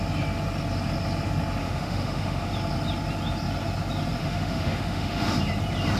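Heavy diesel engines of a crawler excavator and a tipper lorry running steadily, a low even drone. A few short sharp sounds come in near the end.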